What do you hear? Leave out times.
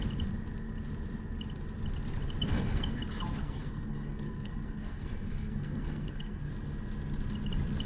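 City bus heard from inside while riding.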